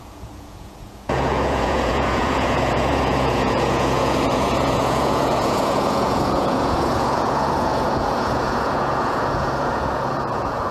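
A motor vehicle's engine running with loud, steady rumbling road noise. It cuts in suddenly about a second in, and its low hum fades toward the end while the noise goes on.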